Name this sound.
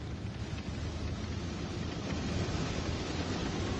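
battle noise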